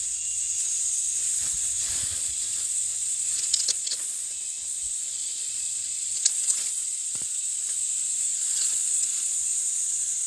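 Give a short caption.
Steady high-pitched hiss with scattered light clicks and taps.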